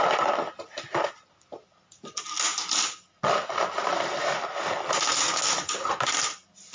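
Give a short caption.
A cardboard toy box shaken and handled, with small plastic swords rattling inside it and clattering out onto a table in irregular bursts of clicks and rustles.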